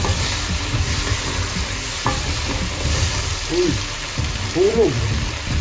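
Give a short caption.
Vegetables (long beans, pumpkin and tomato) sizzling in oil in a nonstick wok while a wooden spatula stirs and scrapes them.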